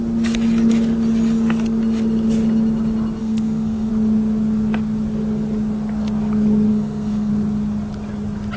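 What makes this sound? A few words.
rooster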